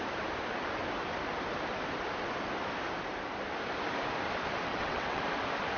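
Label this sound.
waterfall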